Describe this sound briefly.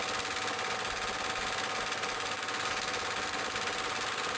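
A steady mechanical whir with even hiss and a constant faint hum, unchanging throughout.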